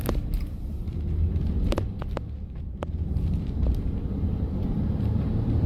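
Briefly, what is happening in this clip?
Road noise inside a moving car.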